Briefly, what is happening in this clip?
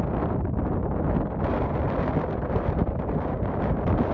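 Wind buffeting the microphone: a loud, gusting rumble that swells and eases.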